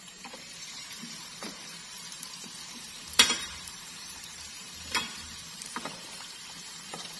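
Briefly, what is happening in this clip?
Battered pumpkin strips deep-frying in hot oil over high heat.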